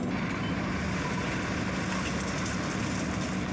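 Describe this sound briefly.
Takeuchi TB2150R compact excavator's diesel engine running steadily, while broken concrete rattles and clatters as it is shaken out through its skeleton bucket and pours to the ground.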